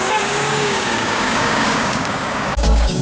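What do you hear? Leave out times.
Honda Civic FN2 Type R's 2.0-litre four-cylinder VTEC engine pulling away under acceleration.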